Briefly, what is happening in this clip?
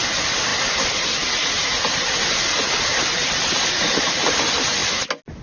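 Cordless stick vacuum running with a steady hiss and a thin high whine as it sucks plastic drilling shavings off a storage-tub lid.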